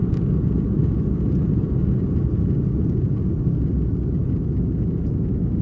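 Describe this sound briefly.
Airbus A330-300 jet engines and airflow, heard as a steady low rumble inside the cabin while taxiing and taking off.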